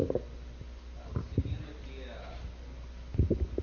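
Handheld microphone being handled and passed on: a sharp thump at the start, then scattered low knocks and rumble through the PA, over a steady low hum of the sound system, with faint voices in the room.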